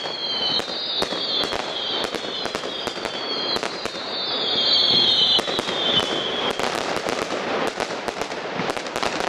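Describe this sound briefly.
Fireworks display: a rapid stream of bangs and crackles from aerial shells.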